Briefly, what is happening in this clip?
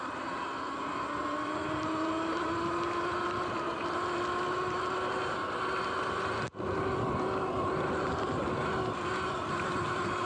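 Sur-Ron X electric dirt bike under way across grass.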